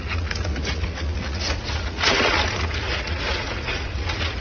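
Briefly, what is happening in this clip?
Ice cubes crunching, clicking and scraping against a plastic tub as a seal pup shifts its body on them.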